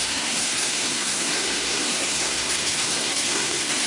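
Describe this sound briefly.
Heavy rain pouring steadily onto trees and paved ground.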